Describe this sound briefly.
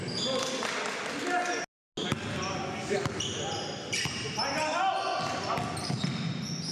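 Basketball game in a large gym: the ball bouncing on the court while players shout and call out. Three brief dropouts to silence break it up at the edit cuts.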